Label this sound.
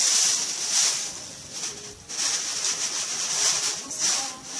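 plastic bag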